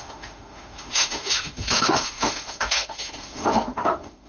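A series of light knocks and clatters over about three seconds, the loudest about two seconds in.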